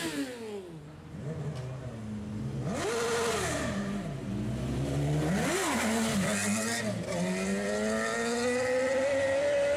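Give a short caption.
Sport motorcycle engines revving hard in quick throttle blips and accelerating.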